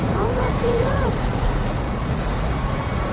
waves at West Bay 2
WLD 2011, very distant sound of church bells. Kid saying my shoe is stuck.